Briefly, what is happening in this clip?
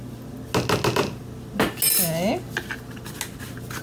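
Metal measuring spoon clinking and clattering against a plastic measuring jug and wire whisk.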